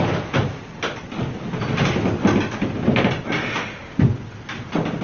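Irregular knocks, creaks and rustling as a person shifts about and lies back on a wooden bench, handling his leg braces.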